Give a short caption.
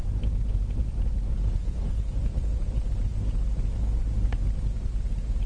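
Beechcraft Bonanza's piston engine running at low taxi power, heard from inside the cockpit as a steady low drone, with an occasional faint click.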